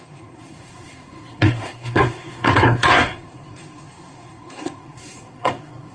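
Aluminium baking tin handled and set down on a glass cooktop: a quick run of knocks and clatters in the first half, then two lighter knocks. A faint steady high tone hums underneath.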